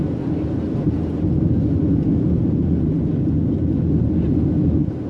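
Steady low rumble of jet engines and rushing air heard inside an airliner cabin, climbing out shortly after takeoff.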